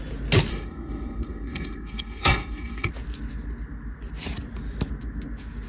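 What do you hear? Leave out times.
Trading cards handled by hand: a stack of Pokémon cards being flipped through one at a time, with scattered soft card slides and snaps.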